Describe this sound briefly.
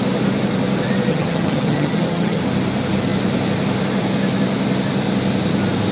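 Diesel engine of a Komatsu PC400 excavator running at a steady speed, a low even hum with no change in pitch.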